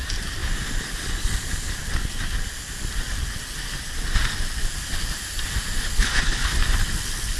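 Wind buffeting the microphone of a camera on a moving road bicycle, an uneven low rumble that swells and dips, with faint road noise from the ride.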